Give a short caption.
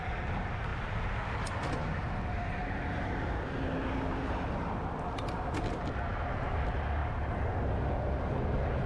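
Steady rumble of wind on the microphone of a moving bicycle, mixed with city street traffic noise, with a few faint clicks along the way.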